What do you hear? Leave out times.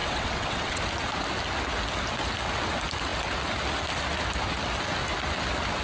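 Rain falling steadily, with scattered drops ticking now and then.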